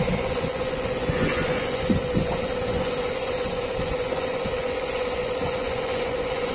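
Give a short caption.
Old air compressor running steadily with a constant hum, blowing air down a hose into a well to clean it out.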